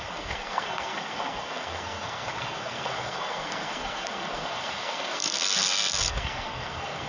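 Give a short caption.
Steady rushing of a fast-flowing river over a rocky bed.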